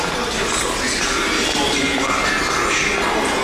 Epicentr, Zaporiz'ke Hwy, . Dnipro, Ukraine - Epicentr [Dnipro]
Dnipropetrovsk Oblast, Ukraine, 27 May 2017